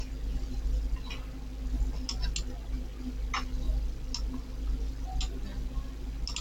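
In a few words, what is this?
computer mouse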